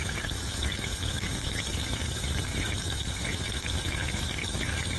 Sound effects > Objects / House appliances
A hydrophone recording of water running from a tap into a kitchen sink.
bathroom, hydrophone, sink, tap, underwater, water